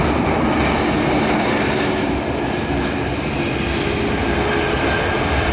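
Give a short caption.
Airbus A330-300's twin Rolls-Royce Trent 700 jet engines as the airliner descends on final approach, lands and rolls out along the runway.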